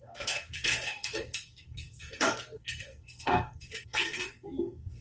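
Kitchen tongs clicking and lightly knocking as cooked onions are lifted from a skillet and placed onto burger patties in an air fryer basket: a string of irregular light clicks, with two sharper knocks about two and a half and three and a half seconds in.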